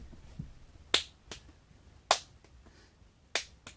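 Single sharp hand claps, three about a second apart, each made while two juggling balls are in the air in a two-ball wave. A softer tap follows each clap as the balls land back in the hands.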